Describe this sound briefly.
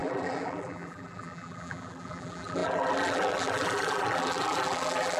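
Freight train locomotive horn sounding a long warning blast at a level crossing as the train approaches.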